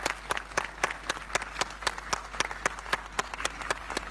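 Audience applauding, with one person's claps close by and loud, about four a second, standing out over the spread-out clapping of the rest of the crowd.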